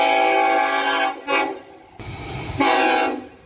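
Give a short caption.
Tilt Train horn sounding again and again.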